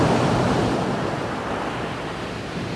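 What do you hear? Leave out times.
Ocean surf with a steady rush that swells and fades several times.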